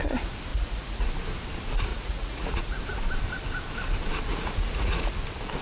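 Wind rumbling on the microphone and footsteps on a gravel track, with a short run of fast, even clicks about halfway through.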